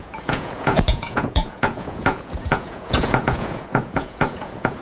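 Hands patting and pressing biscuit dough flat on a floured board: irregular light taps and knocks, several a second.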